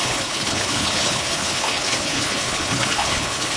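Chicken masala with a thin tomato, soy, chili-sauce and vinegar sauce sizzling and bubbling in a wok: a steady hiss with a few small pops.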